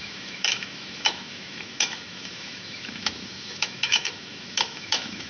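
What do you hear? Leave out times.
Irregular sharp clicks and taps as the parts of a Honda Super Cub 110 Pro's headlight are handled during a halogen bulb change. Some come in quick pairs or short clusters.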